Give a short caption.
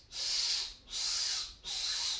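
A man's stepped yogic cleansing exhalation.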